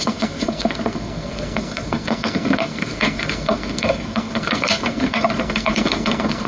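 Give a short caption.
Irregular clusters of small clicks and light rattles from a hard plastic cable plug being handled and unscrewed in the hands.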